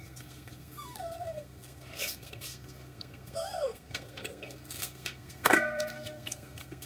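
A pet whining: short falling whines, then a rising-and-falling one, over a steady low hum. A little after halfway, a knock that rings briefly is the loudest sound.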